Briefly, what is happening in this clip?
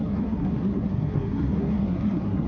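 Bus engine and radiator cooling fan heard from inside the saloon while the bus drives.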